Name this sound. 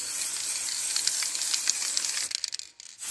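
spray paint can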